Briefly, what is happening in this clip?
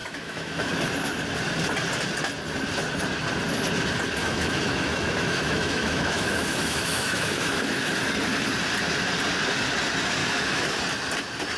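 Passenger train coaches running along the track, heard from an open coach window: a steady wheel rumble with clicks over the rail joints.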